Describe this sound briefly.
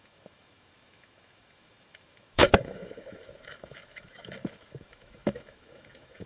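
Multi-band rubber speargun fired underwater.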